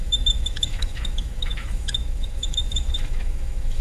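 Marker squeaking on a whiteboard as words are written: short high chirps in irregular clusters, over a steady low hum.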